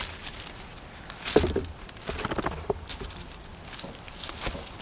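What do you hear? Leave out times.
Hatchet chopping a dry dead branch laid across a tree stump: a series of sharp wooden strikes and cracks.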